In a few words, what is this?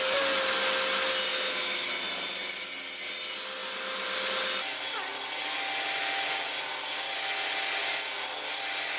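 table saw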